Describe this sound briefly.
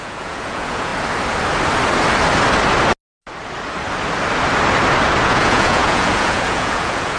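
Ocean surf: waves breaking and washing.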